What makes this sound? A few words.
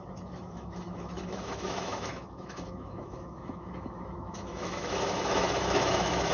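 sewing machine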